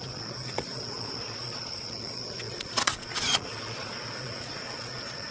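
Steady, high-pitched chirring of insects in the background, with two short noisy bursts about halfway through.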